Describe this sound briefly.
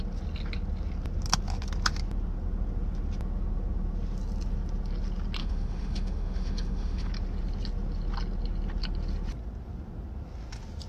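Close-miked eating: food being chewed and bitten, with many small mouth clicks and a few sharp louder clicks, over a steady low hum.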